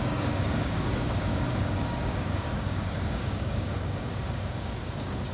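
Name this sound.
freight train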